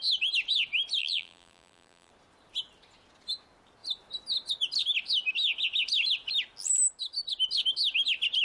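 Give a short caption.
Male house finch singing.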